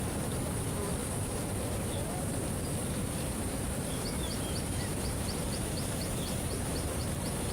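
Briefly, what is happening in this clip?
Outdoor riverside ambience.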